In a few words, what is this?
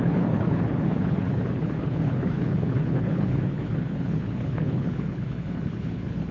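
airplane engine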